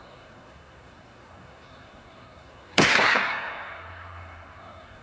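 A single .22 LR rifle shot from a Ruger 10/22 firing a CCI Mini-Mag 40-grain round-nose, about two and a half seconds in. It is heard from near the target 20 yards downrange, as one sharp crack whose echo dies away over about two seconds.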